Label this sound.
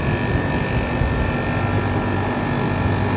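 AC compressor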